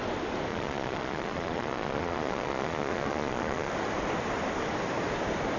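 Steady, even rush of ocean surf breaking along a beach, with no single waves standing out.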